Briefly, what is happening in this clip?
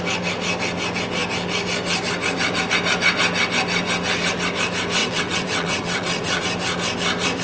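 Hand file rasping back and forth across the steel head of a 22 oz Bostitch hammer, cleaning up dents from misuse.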